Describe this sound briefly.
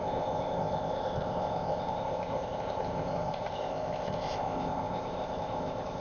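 LG front-load washer dryer filling with water.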